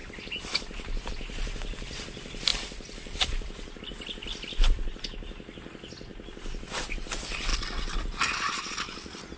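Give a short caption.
Small birds chirping in short runs of quick notes, with scattered close knocks and rustles.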